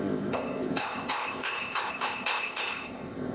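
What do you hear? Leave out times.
Hand hammer beating red-hot steel bar on an anvil.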